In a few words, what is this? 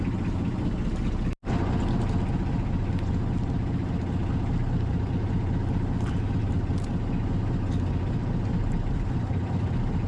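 boat engine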